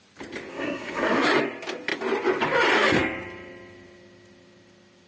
Sound effects > Objects / House appliances
Quickly opening and closing the bunk of my squeaky dorm bed.
closing, opening, open, bunk, close, eeire, squeaky, box, door, gate, squeak, chest, bed, creepy, creak